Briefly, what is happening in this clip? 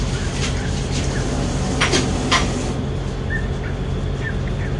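Steady low background hum.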